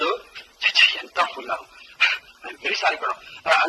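Film dialogue: a man speaking excitedly in short, rapid bursts.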